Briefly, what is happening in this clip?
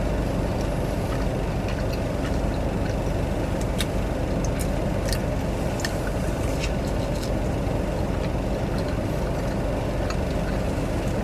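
Steady hum of a car's engine idling, heard inside the parked car's cabin, with a scattering of short mouth clicks from chewing a grilled cheese sandwich.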